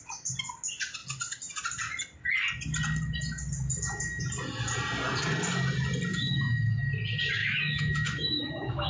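Small caged songbirds chirping in short high calls, with a few sharp clicks from the wire cage as a hand works at its front. A low steady hum starts about two and a half seconds in.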